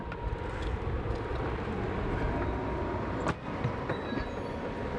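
Steady outdoor street rumble with a faint steady hum, and a door shutting with a single sharp knock a little past halfway.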